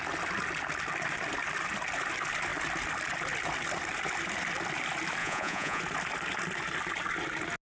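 Fountain water pouring in a steady stream from a clay jar's mouth and splashing onto rocks, a constant rushing splash that cuts off suddenly near the end.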